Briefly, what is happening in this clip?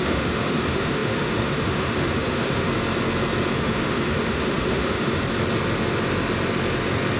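Jaki JR8700 industrial sewing machine running steadily, stitching a strip of material fed through by hand.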